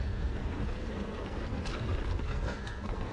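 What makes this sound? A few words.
wind noise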